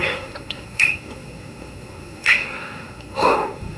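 Eating by hand: two sharp clicks, one about a second in and a louder one about two and a half seconds in, then a short mouth noise as a piece of fried salmon croquette is lifted to the lips and bitten.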